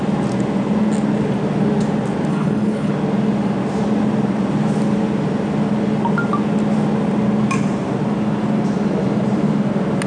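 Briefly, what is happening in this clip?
Steady hum of a jewellery laser welding machine running, with a few short clicks now and then.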